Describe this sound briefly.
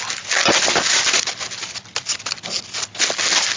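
Clear plastic wrap being slit with a knife and pulled and crumpled off a cardboard box.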